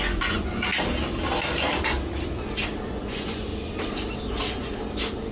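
Chopsticks clicking and scraping against a plate while spreading crispy fried minced lemongrass over fried fish: a run of light clicks with one longer scrape, then only a few scattered taps, over a steady low room hum.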